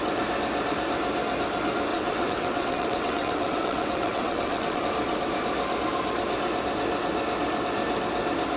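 Steady, unchanging background hum with a few faint steady tones in it, like a machine running.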